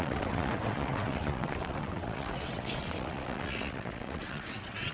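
Wind buffeting the microphone over the steady running of a small fishing boat's motor.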